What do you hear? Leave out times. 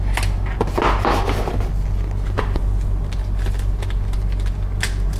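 Foil wrapper of a Panini Court Kings basketball card pack being torn open and crinkled in gloved hands: irregular ripping and crackling that comes in several louder spells.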